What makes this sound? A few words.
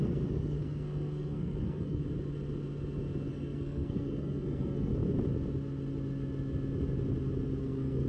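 car engine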